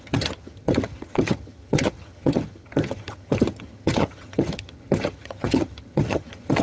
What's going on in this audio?
Sound effects > Human sounds and actions
Footsteps sneakers sample.